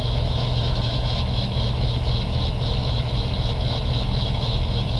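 Steady, loud low machine hum with no change in pitch or level.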